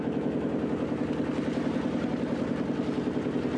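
Motorboat engine running steadily, a rapid even beat of about ten pulses a second.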